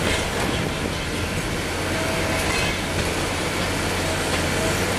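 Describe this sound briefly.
Liebherr 954 long-front demolition excavator working: its diesel engine runs steadily under a constant whine, with repeated clanks and crashes of concrete rubble.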